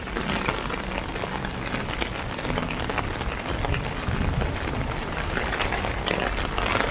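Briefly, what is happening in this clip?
Steady rain pattering on a clear plastic umbrella overhead: a dense mass of small drop hits over the hiss of falling rain, with a few heavier drips standing out.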